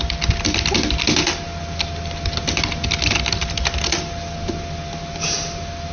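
Typing on a computer keyboard: two quick runs of keystrokes, the second ending about four seconds in.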